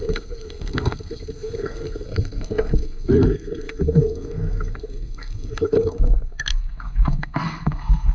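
Muffled water sloshing and gurgling around a camera held in or at the sea surface, with irregular knocks and bumps, the loudest about three and five and a half seconds in.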